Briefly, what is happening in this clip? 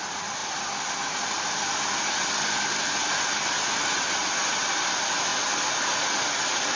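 Gauze drying machine running: a steady mechanical hum and hiss from its electric drive motors and rollers, with a steady high whine on top.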